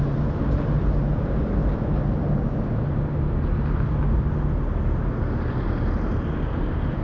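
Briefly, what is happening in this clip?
City street ambience: steady road traffic going by.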